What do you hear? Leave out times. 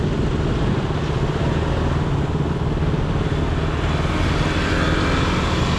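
Motorbike engine running steadily while riding, under a constant rush of road and wind noise.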